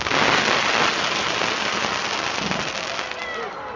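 Fireworks crackling overhead: a dense burst of crackle starts suddenly a moment in, then slowly fades away.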